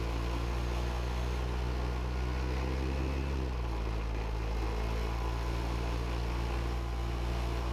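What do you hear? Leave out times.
Paramotor engine running loud and close behind the pilot in flight.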